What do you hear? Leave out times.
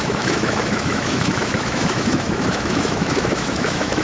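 Motorboat engine running steadily while towing, with wind buffeting the microphone and water rushing past.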